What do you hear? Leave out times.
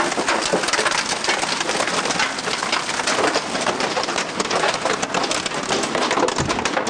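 Hailstorm: hail and rain pelting the ground and house in a dense, steady clatter of countless small impacts.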